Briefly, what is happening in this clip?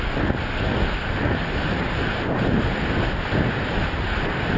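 Air rushing past a falling weather-balloon payload box, a foam cooler holding a GoPro, after the balloon bursts at about 80,000 feet.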